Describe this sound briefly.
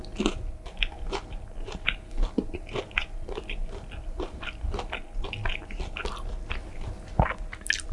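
Close-up eating of a bacon burger and chicken nuggets.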